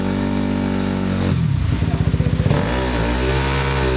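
Dirt bike engine revving hard under load on a steep rock climb. The revs drop to a slow putter about one and a half seconds in, then rise again near three seconds and hold high.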